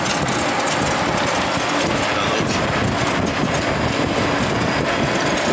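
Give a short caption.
Steady wind and road noise from riding in a moving open-sided shuttle cart, heaviest in the low end.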